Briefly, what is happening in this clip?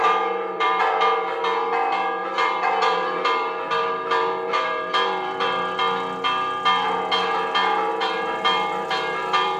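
Church tower bells ringing a fast repique.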